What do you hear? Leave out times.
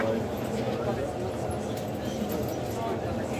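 Inside the front of a driverless VAL metro train on Turin's automatic metro line.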